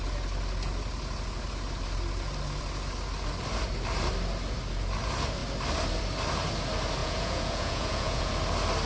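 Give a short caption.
Heavy diesel engine running steadily.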